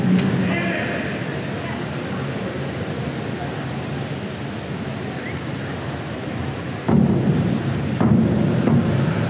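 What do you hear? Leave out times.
Echoing indoor pool hall: steady crowd chatter over a wash of noise.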